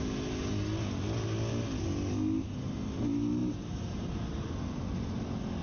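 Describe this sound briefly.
Supermoto motorcycle engine heard on board, its revs climbing and dropping back again and again as the rider works through the gears and bends, over a steady rush of wind noise.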